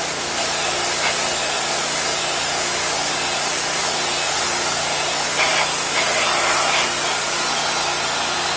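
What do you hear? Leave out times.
A hot-water pressure washer's high-pressure jet hissing steadily as it blasts a metal plate to strip its paint, over a steady low drone from the washer unit. A few brief louder bursts come now and then as the jet moves across the plate.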